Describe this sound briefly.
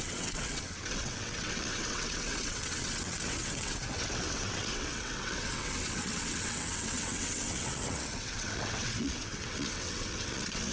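Off-road motorcycle engine running under load on a rocky trail, its revs rising and falling as the rider works the throttle, over a steady noisy rush.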